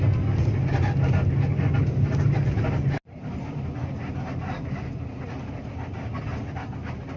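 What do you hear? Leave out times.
Bus cabin noise while crawling through traffic: the steady low rumble of the bus's engine and running gear.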